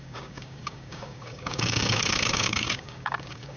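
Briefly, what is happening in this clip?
Handling noise from fingers working a thin hookup wire on a receiver's circuit board.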